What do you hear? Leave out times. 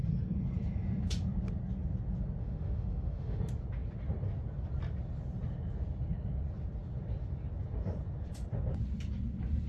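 Steady low rumble of a passenger train in motion, heard from inside the carriage, with a few sharp clicks and knocks.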